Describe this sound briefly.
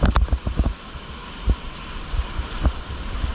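Whitewater rapids rushing steadily around a kayak, with bursts of splashing, sharp knocks and low rumbling buffeting on the action camera's microphone.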